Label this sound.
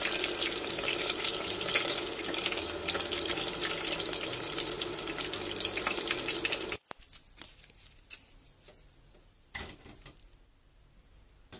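frying oil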